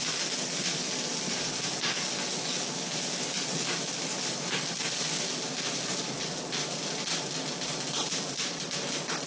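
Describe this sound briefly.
Food frying in hot oil in a pan on the stove.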